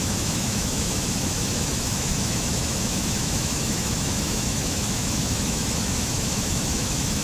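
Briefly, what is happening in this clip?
Mountain stream rushing and splashing over small rocky cascades: a steady, even rush of water.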